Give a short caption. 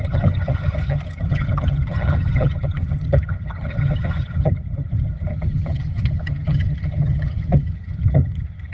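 Water lapping and splashing against the nose of an inflatable stand-up paddleboard as it glides along, heard close up from a camera on the board, over a continuous low rumble and scattered small ticks.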